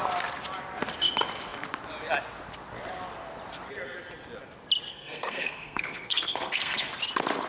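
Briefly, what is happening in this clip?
Tennis balls being struck by rackets and bouncing on a hard court, a series of sharp pops spread through the rally play.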